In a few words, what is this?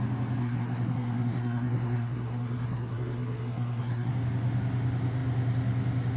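motor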